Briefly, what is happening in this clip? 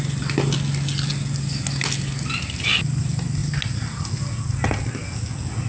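Garlic cloves dropped one at a time into a stone mortar, giving a few light, sharp clicks over a steady low hum.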